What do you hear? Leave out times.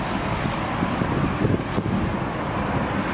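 Steady drone of an asphalt paver's diesel engine running.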